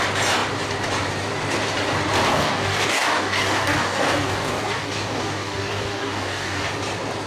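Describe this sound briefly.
Hydraulic demolition excavator running while its jaw attachment tears at a building's steel framing: a steady engine drone under repeated metal clanking, scraping and crashing debris.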